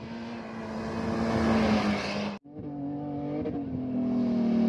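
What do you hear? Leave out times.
Off-road rally 4x4 engines revving hard as the vehicles accelerate along a dirt track, the pitch climbing and dropping with each gear change. The sound comes in several short passes that start and stop abruptly at edits.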